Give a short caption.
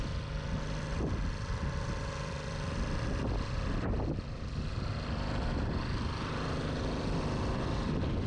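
Diesel tractor engine idling steadily, with wind buffeting the microphone.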